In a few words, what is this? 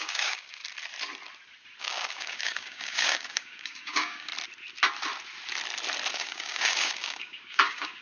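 plastic packaging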